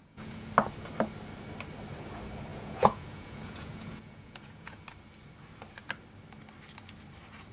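Handling noise from unpacking a cardboard AirPods Pro box: sharp knocks and taps of the stiff card over a light rustle, with the loudest knock about three seconds in, then lighter clicks and taps as the inner box is opened.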